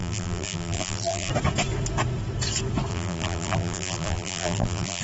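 Hands kneading flour dough in a plastic bowl: irregular soft rustling and scraping of fingers against the flour and the bowl's sides. A faint steady low hum sits underneath.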